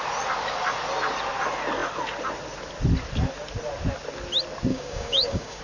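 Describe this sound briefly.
Birds calling.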